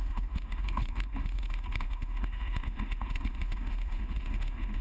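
Mountain bike ridden fast over rough ground, filmed on a GoPro: heavy wind buffeting on the camera's microphone, with frequent rattles and knocks from the bike.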